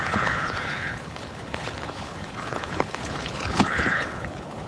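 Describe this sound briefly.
Crows cawing, a few hoarse calls.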